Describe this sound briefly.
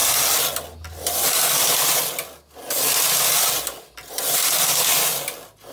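Silver Reed LC2 lace carriage pushed back and forth across the punchcard knitting machine's needle bed on transfer rows, moving stitches onto neighbouring needles for lace.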